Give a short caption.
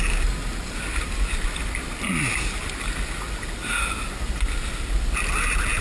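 Water sloshing and lapping against a small boat's hull, with a low wind rumble on the microphone.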